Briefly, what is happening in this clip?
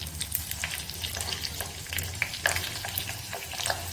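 Green chillies and strips of ginger frying in hot oil in a small tadka pan: a steady sizzle scattered with many small crackling pops, while a spoon stirs them.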